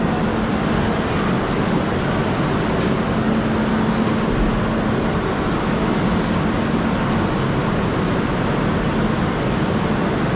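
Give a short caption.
Metro train standing at an underground station platform, its equipment giving a loud, steady hum and rush.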